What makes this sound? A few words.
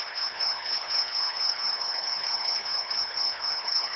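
cricket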